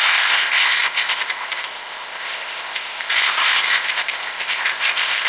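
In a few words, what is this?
rattle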